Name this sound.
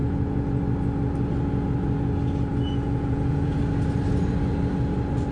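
bus engine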